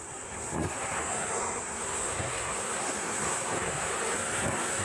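Sea surf breaking and washing up a sandy beach, the rush of water building from about a second in, with wind buffeting the microphone.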